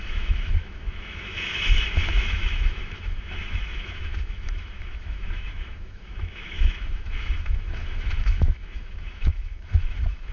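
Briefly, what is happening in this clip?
Wind buffeting the microphone of a helmet camera on a fast mountain-bike descent, with the rattle of a YT Capra Pro's tyres, chain and suspension over a rocky dirt trail and scattered sharp knocks from hits.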